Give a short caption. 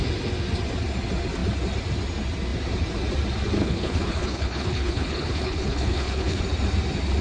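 Truck's diesel engine and tyre noise heard from inside the cab while driving, a steady low rumble.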